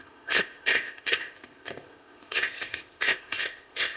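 Sharp metallic clicks and knocks as a stainless steel Knog padlock is shifted in the jaws of a Panavise bench vise that is being opened up. Three single knocks are spaced out in the first half, then a quicker cluster of clicks comes in the second half.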